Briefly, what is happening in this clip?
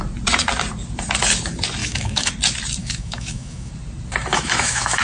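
Plastic spout pouches of konjac jelly crinkling and rustling as they are handled.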